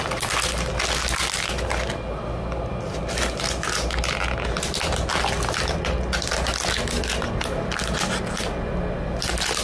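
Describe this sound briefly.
Thin plastic packaging crinkling as small zip bags of nail supplies are handled and sorted, in irregular clusters of crackles with short pauses between.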